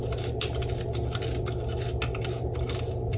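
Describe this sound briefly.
Ratchet with a 10 mm socket clicking in quick runs of ticks as it runs down the reverse selector screws in a Honda B-series transmission case, over a steady low hum.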